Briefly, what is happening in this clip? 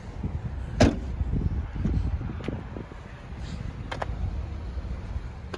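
Car door latches on a 2015 Subaru Forester clicking open, two sharp loud clicks, over a steady low rumble with scattered lighter clicks and knocks.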